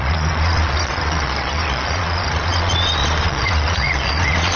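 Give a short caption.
Open meadow ambience: scattered short bird chirps and trills over a steady hiss, with a low rumble underneath.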